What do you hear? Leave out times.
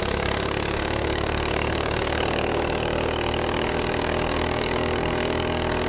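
Coleman RB100 mini bike's small single-cylinder engine running steadily at road speed.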